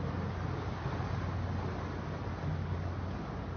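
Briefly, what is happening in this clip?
Boat engine running with a steady low hum, under wind and water noise.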